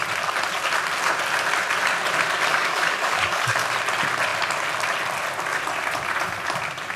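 Audience applauding: dense clapping that starts at once, holds steady and fades out near the end.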